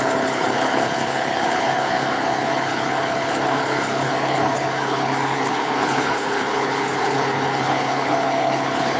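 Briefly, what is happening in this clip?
3.0-litre MerCruiser TKS four-cylinder sterndrive engine running steadily with the boat at planing speed.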